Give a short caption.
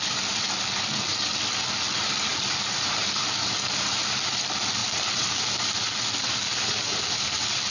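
Ground onion, garlic, cumin and mustard paste sizzling steadily in hot oil in a non-stick pan while being stirred with a silicone spatula. This is the paste being fried down (kosha) in the oil.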